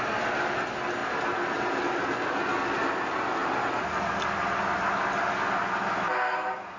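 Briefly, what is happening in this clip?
G-scale model train rolling along elevated shelf track, its wheels clattering steadily over the rails.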